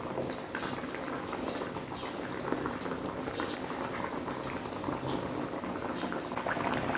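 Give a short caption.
Patin fish gravy of coconut milk and tempoyak boiling in a wok.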